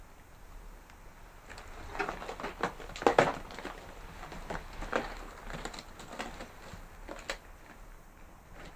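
Footsteps over a debris-strewn floor, with irregular knocks and crackles of rubble and loose wood underfoot, loudest in a cluster about three seconds in.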